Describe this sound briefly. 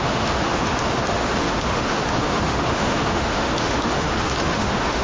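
Steady heavy rain hitting window glass: a continuous hiss peppered with sharp taps of individual drops.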